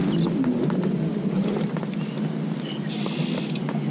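Small waves lapping against an inflatable raft, with scattered light clicks and knocks from the spinning reel being cranked on a slow retrieve.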